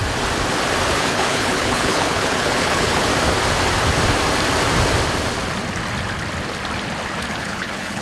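Water pouring over a river outfall's sluice gate, a steady rush. About five and a half seconds in it gives way to a quieter flow of water spilling out from under a round flap gate.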